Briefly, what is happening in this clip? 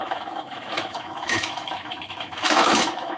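Drivetrain of a Planet X Exocet time-trial bike being turned over by hand, chain and gears running steadily.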